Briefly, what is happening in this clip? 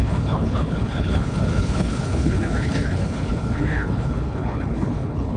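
Wind rushing over the microphone, with engine and road rumble from a moving motorcycle.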